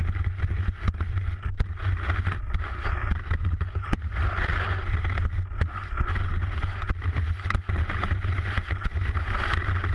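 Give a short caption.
Skis sliding and scraping over snow, with a steady low rumble of wind buffeting the camera's microphone.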